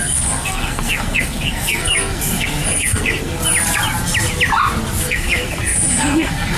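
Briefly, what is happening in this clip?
Free-range chickens clucking around the coop.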